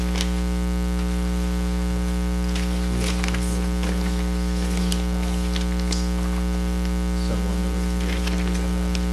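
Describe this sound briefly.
Steady electrical mains hum with a stack of evenly spaced harmonics.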